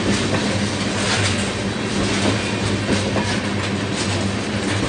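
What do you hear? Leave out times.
Oil tank cars of a freight train rolling past, their wheels clicking and rattling over the rail joints over a steady low hum.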